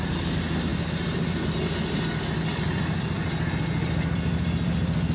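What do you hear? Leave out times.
Several railway speeders (small track motor cars) passing one after another, their small engines running steadily.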